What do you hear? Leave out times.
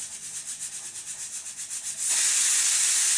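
Stovetop pressure cooker on a gas burner letting off a whistle.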